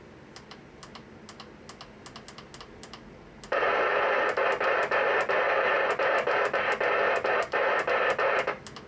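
TTI TCB-660 CB radio being stepped through its channels: at first only faint rapid clicking of the channel buttons. About four seconds in, the speaker opens to a steady hiss of band static, cut by short dropouts at each channel step, then falls quiet again shortly before the end.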